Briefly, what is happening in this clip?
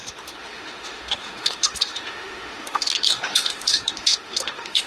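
Close-up eating sounds: fingers mixing and squishing rice with curry on a stainless steel plate, along with wet chewing and smacking. They come as a string of irregular short clicks and squelches.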